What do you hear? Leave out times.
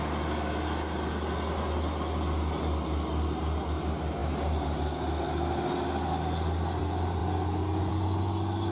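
Diesel engines of Hino trucks running as they drive past close by, a steady low engine note with noise of the road.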